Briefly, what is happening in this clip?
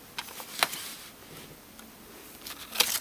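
Hands handling an open Blu-ray steelbook case.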